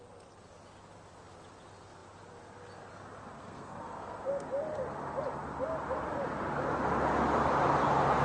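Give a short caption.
A pigeon cooing in repeated phrases of low, rounded notes.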